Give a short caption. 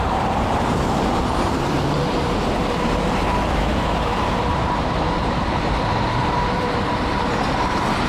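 Road traffic: cars passing on a city street, a steady rumble of engines and tyres, with a faint steady whine under it.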